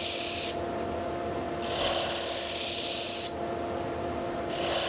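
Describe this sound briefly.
Disc sander running with a steady hum while a small wooden fish cut-out is pressed against the abrasive disc again and again.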